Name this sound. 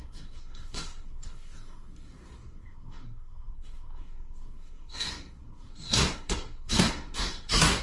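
knocking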